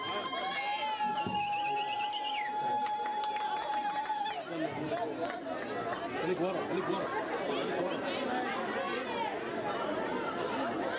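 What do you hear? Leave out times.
Women ululating (zaghareet) in long, high, trilling calls that shift pitch a few times.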